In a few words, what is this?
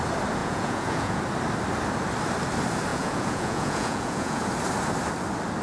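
ocean waves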